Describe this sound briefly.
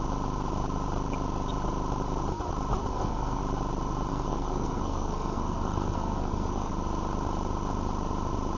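Steady machine drone with constant hum tones from sewer-inspection camera equipment, unchanging throughout.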